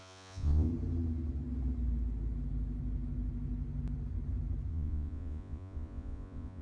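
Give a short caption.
BMW E39 M5's S62 V8 engine starting.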